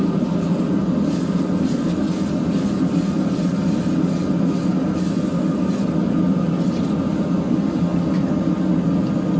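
Propane gas forge burner running with a steady, loud rushing noise. Partway through, hot iron is quenched in a bucket of water, hissing and bubbling.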